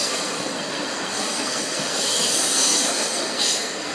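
Norfolk Southern intermodal freight train rolling past, its cars of truck trailers making a steady noise of wheels on rail, with a high-pitched squeal that comes and goes.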